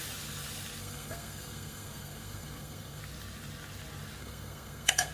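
Marinated chicken pieces sizzling gently in melted butter in a nonstick pan, a steady hiss that fades slightly. One short knock near the end.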